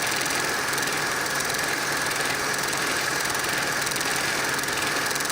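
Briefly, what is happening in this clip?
Steady whirr and rapid mechanical clatter of a running 8mm film projector, with no other sound.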